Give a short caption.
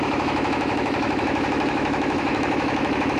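Small engine on a mobile raw-clay brick making machine running steadily under load with a fast, even pulse, driving the machine as soil is pressed into bricks.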